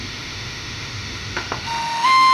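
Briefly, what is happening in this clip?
Sound from an ESU LokSound decoder in a Bemo RhB model locomotive.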